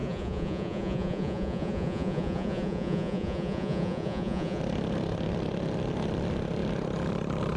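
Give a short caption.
A minibike's small engine running at a steady, unchanging pitch.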